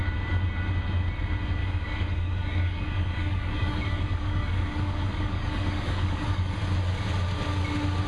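Freight train's diesel-electric locomotives, a CSX GE wide-cab unit leading, approaching and passing close by. The engines run loud and steady with a deep hum.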